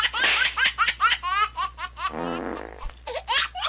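Laughter: rapid, high baby-like giggling, with a deeper laugh about two and a half seconds in, over a steady low hum.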